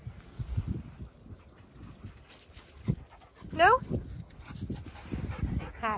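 Alaskan malamute vocalising in play: short rising yips, the loudest about four seconds in and another at the very end, with low grumbly sounds between.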